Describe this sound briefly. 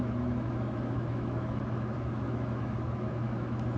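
Steady low hum.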